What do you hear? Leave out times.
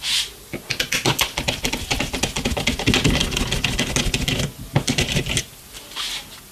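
Screwdriver undoing the case screws of a plastic 12V power-tool battery pack.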